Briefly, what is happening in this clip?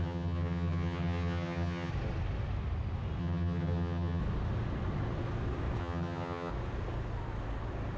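Steady street traffic: motor vehicle engines running as a continuous low rumble.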